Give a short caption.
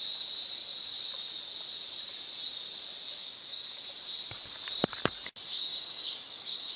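Insects calling in a steady high-pitched chorus.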